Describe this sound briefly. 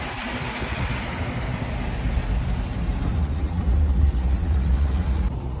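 Steady wind-like noise.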